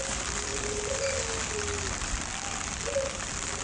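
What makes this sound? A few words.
dove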